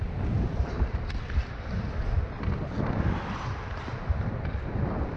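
Ice skates scraping and gliding on a rink, with wind rushing over a head-mounted camera's microphone. A sharp crack comes near the end as the hockey stick shoots the puck.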